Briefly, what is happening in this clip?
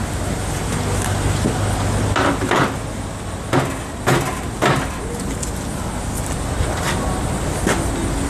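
Irregular metal clanks and knocks as the steel-drum sections, lids and large pots of a barrel rocket stove are lifted off and set down, some strikes sharp and ringing.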